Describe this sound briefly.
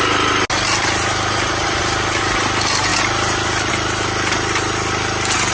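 Small engine of a walk-behind rice reaper running at a steady speed as it cuts standing rice.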